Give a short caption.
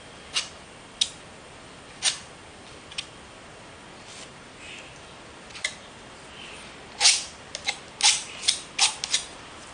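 Metal palette knife dabbing and tapping thick acrylic paint onto canvas.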